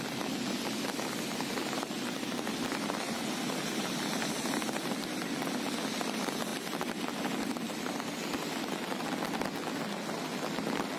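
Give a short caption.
Steady rain falling on calm sea water at the shore: an even hiss with no single drops standing out.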